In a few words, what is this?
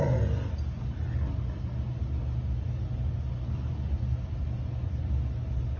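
cat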